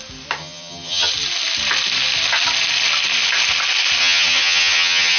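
Diced tomato going into a frying pan of hot oil with browning onion and garlic. After a few light clicks of utensils, the sizzle jumps up sharply about a second in and carries on loud and steady as it is stirred.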